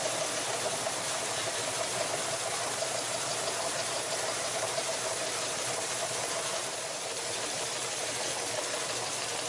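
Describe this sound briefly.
Teletype Model 19 running at speed, its page printer typing line after line from punched tape fed through the transmitter-distributor. It makes a continuous rapid mechanical clatter over a steady motor hum.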